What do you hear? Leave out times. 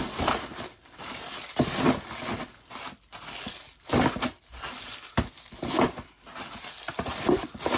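Packaging crinkling and rustling in irregular bursts as boxed household items are handled, with a few sharp knocks.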